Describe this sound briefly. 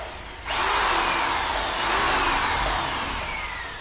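Electric hand drill with a twist bit boring pilot holes into a plywood door edge through a steel L hinge's screw holes.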